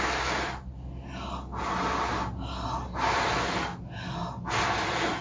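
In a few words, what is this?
breath blowing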